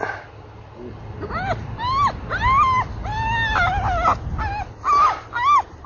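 Puppy whining on the leash: a series of short, high, arching whines that starts about a second in, with one longer drawn-out whine in the middle. It is a protest at being led on the leash.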